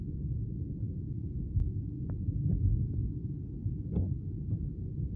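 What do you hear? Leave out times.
Steady low rumble of a car driving on a wet road, heard from inside the cabin, with a few faint ticks.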